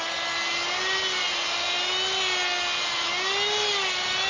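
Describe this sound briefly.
Electric rotary tool with a sphere burr, running at high speed and grinding into wood as the eyebrows of a carved bear are shaped. It gives a steady high whine whose pitch sags and wavers each time the burr is pressed into the wood.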